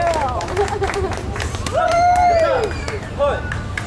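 Bokator martial artists shouting during their routine: a long call that rises and falls about two seconds in, with shorter calls before and after it. Sharp claps and slaps keep sounding through it.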